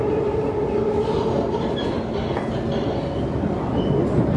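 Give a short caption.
SMRT C151 metro train running between stations, heard from inside the carriage.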